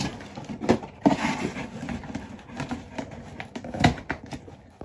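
Cardboard toy box and its insert being handled as a toy is taken out: irregular rustling and scraping with scattered clicks and knocks, a louder knock about a second in and another near the end.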